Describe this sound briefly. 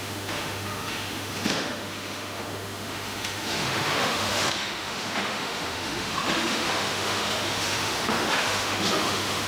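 Steady low electrical hum with a faint hiss and occasional small clicks in a quiet church.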